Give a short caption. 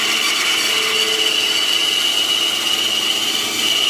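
Band saw running and cutting through a wooden board along a curved outline, a loud steady whine with the buzz of the blade in the wood, in several stretches with brief breaks.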